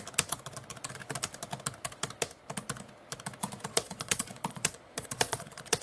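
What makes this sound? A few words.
typewriter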